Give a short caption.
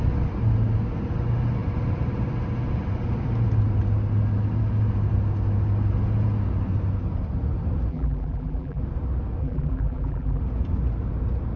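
Cab interior sound of a 2001 Chevrolet Silverado K3500's 6.6-litre Duramax turbo-diesel V8 under way: a steady low engine drone over road noise.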